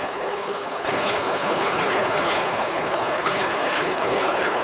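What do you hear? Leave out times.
Loud, steady rushing noise of a busy cookhouse at work, with a few light clatters.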